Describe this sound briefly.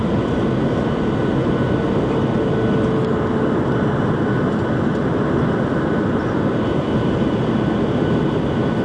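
Cabin noise inside a Boeing 737-700 on approach: the steady rush of airflow and the hum of its CFM56-7 turbofan engines.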